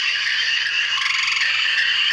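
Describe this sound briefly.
A dense chorus of many frogs calling together: a continuous high-pitched calling.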